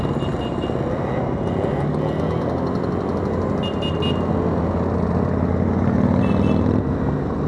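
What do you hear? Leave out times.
A procession of motorcycles riding past one after another at low speed: a steady blend of many engines.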